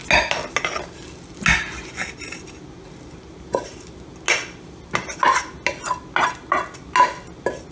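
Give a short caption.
A rice cooker's metal nonstick inner pot being knocked and tapped while cooked tagliatelle is tipped out of it onto a ceramic plate. A few scattered knocks come first.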